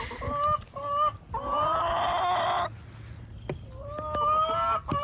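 Backyard chickens clucking in a run of short calls, about three a second, with one long, louder harsh call about one and a half seconds in; after a short lull the clucking picks up again, each call rising in pitch.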